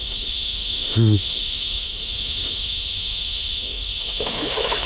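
Steady chorus of insects, a continuous high buzz at an even level. There is a brief vocal sound about a second in.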